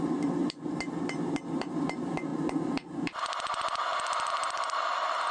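Repeated blows of the back of a wire brush on a hot wrought iron bar, bending it over the horn of an anvil, about three strikes a second. About three seconds in, the strikes turn into a much quicker patter.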